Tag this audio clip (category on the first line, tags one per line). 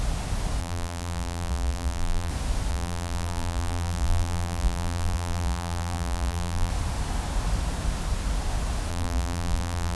Soundscapes > Nature
meadow
alice-holt-forest
natural-soundscape
nature
soundscape
raspberry-pi
phenological-recording
field-recording